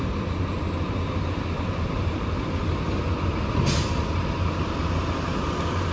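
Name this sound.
fire truck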